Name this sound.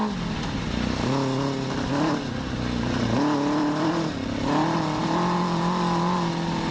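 buggy engine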